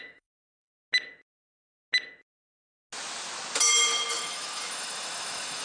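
Three short beeps a second apart, then a single loud strike of an old mechanical level-crossing warning bell (Läutwerk), ringing out with a bright metallic tone and fading over about a second.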